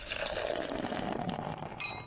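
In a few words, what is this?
beer glass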